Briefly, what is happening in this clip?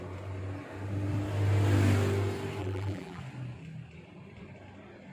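A motor vehicle passing by.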